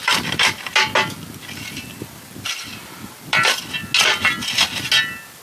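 A metal shovel scraping up hot charcoal and tipping it onto a cast-iron camp oven's lid, the coals clinking and rattling in three bursts with short pauses between. The coals are heaped on top so the damper inside bakes from above as well as below.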